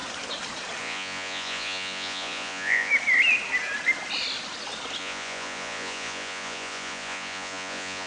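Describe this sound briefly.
Nature ambience: a steady rush like a running stream.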